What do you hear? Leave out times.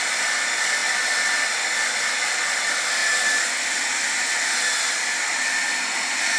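Hand-held hair dryer running steadily with an even rushing hiss, its air stream blown into a pair of motorcycle boots to dry them out.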